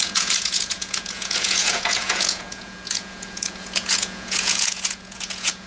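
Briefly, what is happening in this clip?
Aluminium foil and parchment paper crinkling and crackling in quick irregular runs as a baked cake is unwrapped and lifted out of its foil casing.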